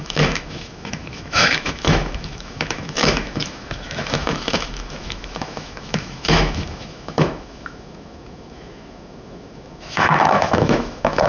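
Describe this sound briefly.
Scattered clicks, knocks and light rustling of plastic kitchen containers being handled: a plastic ice-cube tray of minced garlic is pressed into its case and a lid is fitted onto it. There are quiet stretches between the bursts of handling.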